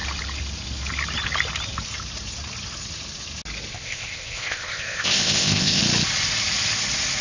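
Water splashing and trickling as hands wash tomatoes, green chillies and coriander in a bowl of water. About five seconds in it switches abruptly to a steady, louder sizzle of barramundi (vetki) fish steaks frying in hot oil in a wok.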